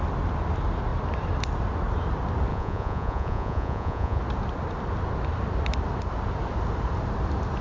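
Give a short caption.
A Eurasian red squirrel cracking pine nut shells with its teeth close by, heard as a scattering of sharp cracks about a dozen times. Under them runs a steady low background rumble.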